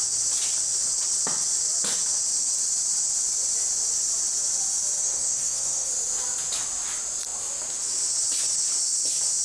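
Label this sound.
insects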